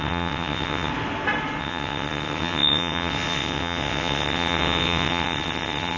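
Steady machine hum under a constant background noise, with a faint tap about a second in and a short, sharp high clink about two and a half seconds in.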